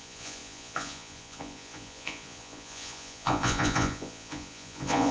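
Utensil stirring pasta in a metal frying pan, scraping and clinking against the pan as pecorino is stirred through. It is mostly quiet with a few light clicks, then a burst of scraping about three and a half seconds in and a sharp clang with a brief ringing near the end.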